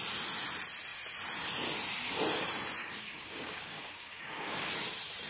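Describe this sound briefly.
Gravity-feed air spray gun hissing as it sprays silver paint onto a helmet shell.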